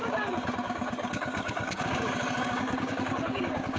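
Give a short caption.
Petter stationary diesel engine running steadily with a fast, even beat, men's voices calling over it now and then.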